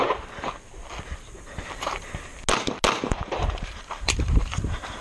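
Pistol shots fired during a timed stage: a few sharp single cracks spread over the seconds, the loudest two close together about three seconds in, with footsteps shuffling between shots as the shooter moves.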